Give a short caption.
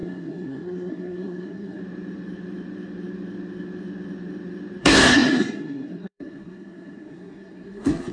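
Microwave oven running.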